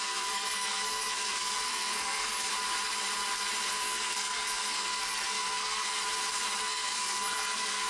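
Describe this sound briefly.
KitchenAid stand mixer running steadily, its motor giving a constant whine as the rubber-edged beater blade turns through cake batter in a stainless steel bowl.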